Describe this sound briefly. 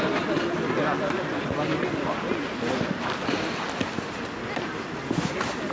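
Indistinct voices of young football players calling across a pitch, with scattered thuds of footballs being kicked and played.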